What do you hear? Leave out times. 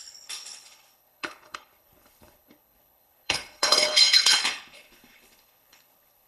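Metal clinks and taps as the clip and lid are pried off a metal can of two-part sealer with a small metal tool.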